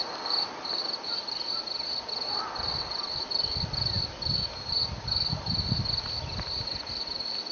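Cricket chirping: a steady, even run of short high chirps. A low rumbling noise comes in about three seconds in and fades out near the end.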